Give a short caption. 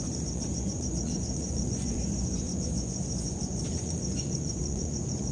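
Cricket chirping: a steady, high-pitched, rapidly pulsing trill that does not let up, over a low rumble.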